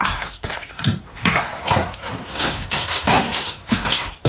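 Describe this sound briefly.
Raw chicken wings being mixed with egg yolk and frying batter powder in a bowl by spoon and hand.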